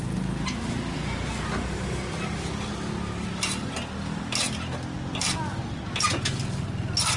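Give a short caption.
Hand-lever sugarcane cutter chopping peeled sugarcane into chunks.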